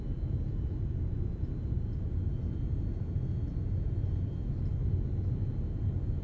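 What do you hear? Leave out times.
Airbus A330-300 cabin noise on descent towards landing: a steady deep rumble of engines and airflow with a faint, steady high whine.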